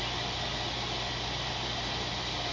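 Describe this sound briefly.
Steady low mechanical hum of a running machine, unchanging throughout.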